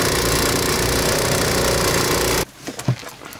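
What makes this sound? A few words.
snowblower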